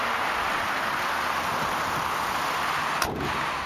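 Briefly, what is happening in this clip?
A 2007 Chevrolet Impala's 3.5-litre V6 idling steadily, heard up close under the open hood.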